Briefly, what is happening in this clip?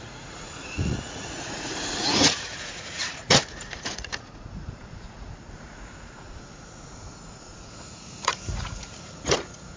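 Arrma Kraton 6S brushless RC truck being driven in bursts.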